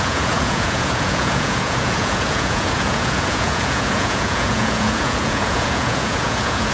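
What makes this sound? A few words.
fountain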